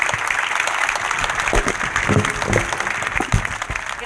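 Audience applauding: a fairly faint, dense patter of many hands clapping, with a few louder single claps standing out.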